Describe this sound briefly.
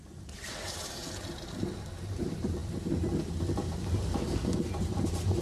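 Puréed tomatoes pouring from a glass bowl into a hot aluminium roasting pan of fried onions and peppers, sizzling and hissing as they land.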